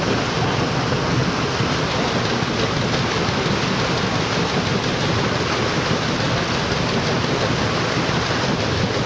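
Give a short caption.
Steady rushing and splashing of water churned up by the steam paddle boat PS Waimarie under way.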